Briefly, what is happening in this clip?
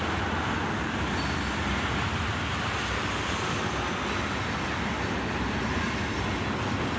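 CSX freight train rolling past: a steady, unbroken noise of steel wheels on rail, with faint high wheel squeal now and then.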